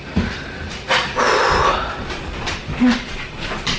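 A Dalmatian dog giving one short, loud breathy huff about one and a half seconds in, with a few soft clicks around it and a brief faint whine-like note near the end.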